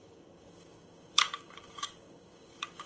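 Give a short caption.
Kalita mill-cleaning brush scrubbing stuck coffee grounds from inside a Comandante hand grinder's body: faint brushing with a few light clicks and taps of the brush against the body.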